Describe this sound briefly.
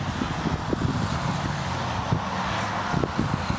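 Decorated advertising cars and float vehicles of a parade driving past along the road, their engines running steadily.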